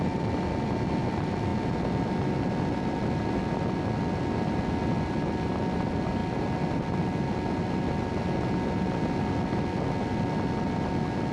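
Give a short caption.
Microlight trike's engine and pusher propeller running steadily in flight, an even drone with a constant pitch, mixed with wind rushing over the wing-mounted microphone.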